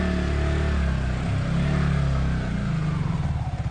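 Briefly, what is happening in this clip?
A Yamaha sport motorcycle's engine running at low revs as the bike creeps along, its pitch rising and falling a little with the throttle.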